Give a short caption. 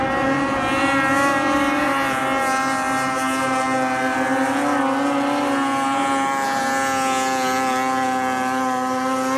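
Racing snowmobile engines at full throttle skimming across open water: a steady, high-pitched engine drone that rises and falls in pitch, with quick pitch sweeps as sleds pass by.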